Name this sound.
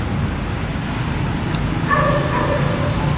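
ambience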